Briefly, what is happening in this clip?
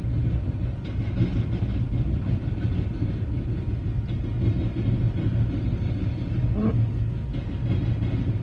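Empty coal hopper cars of a freight train rolling past, a steady low rumble.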